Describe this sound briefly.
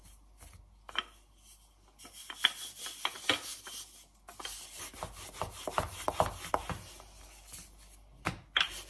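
Wooden rolling pin rolling pastry dough out on a floured countertop: repeated rough rubbing strokes, broken by sharp knocks now and then.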